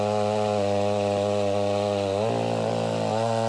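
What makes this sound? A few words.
chainsaw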